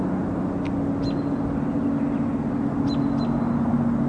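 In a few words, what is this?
rifle shot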